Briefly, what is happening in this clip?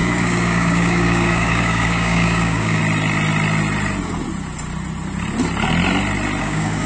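JCB backhoe loader's diesel engine running hard as the machine pushes and levels soil with its front bucket.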